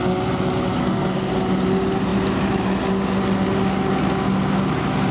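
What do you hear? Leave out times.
Tractor engine running steadily under load, driving a trailed forage harvester that is chopping standing maize, the harvester's drive adding its whirr to the engine's drone.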